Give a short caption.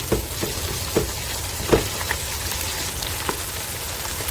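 Chicken wings frying in hot oil in a fryer.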